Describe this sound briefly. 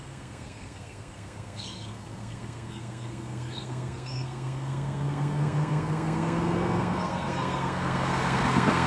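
HSV VE Maloo's 6-litre LS2 V8 through a Walkinshaw 4-into-1 header and twin 3-inch stainless exhaust, accelerating toward the listener and growing steadily louder.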